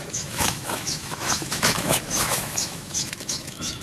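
Hands squeezing and rubbing soaked charcoal blocks in foamy water in a plastic bucket, giving irregular wet squelches and sloshes, several a second.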